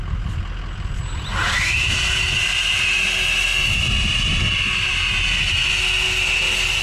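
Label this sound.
leaf blower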